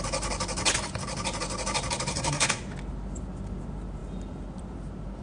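Small brass fitting rubbed rapidly back and forth on abrasive paper, a fast rasping scrape that grinds its end face flat. The scraping stops about two and a half seconds in, leaving a low steady hum.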